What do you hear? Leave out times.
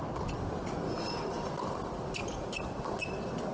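A tennis rally on a hard court: several sharp pops of racket strings hitting the ball and the ball bouncing, spaced irregularly.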